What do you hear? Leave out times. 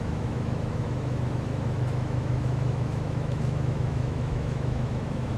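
A machine running with a steady low hum over an even background rush, unchanging throughout.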